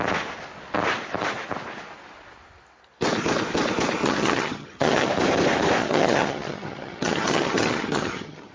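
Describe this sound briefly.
A 49-shot consumer fireworks battery (Funke Ortega cake) firing shot after shot in quick succession: sharp launch thumps and bursting bangs.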